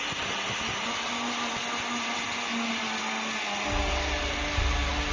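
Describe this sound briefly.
Electric kitchen mixer grinder running at full speed, grinding a dry mix of dried coconut, poppy seeds, rock sugar and dates in its small steel jar.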